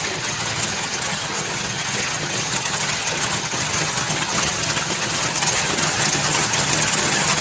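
Steady outdoor hiss with a fine, continuous crackle, the open-air ambience of a football pitch picked up by a phone's microphone, with no distinct kicks or shouts standing out.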